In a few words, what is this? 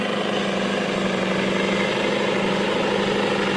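truck engine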